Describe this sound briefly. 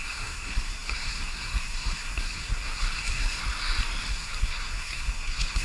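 Steady wind noise on the microphone with tyre and road noise from a Brompton folding bicycle rolling along asphalt, and a couple of faint clicks.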